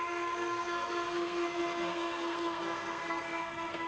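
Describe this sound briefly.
Twin electric ducted fans of a foam A-10 Thunderbolt RC jet, driven by brushed motors, whining steadily as the plane makes its takeoff roll.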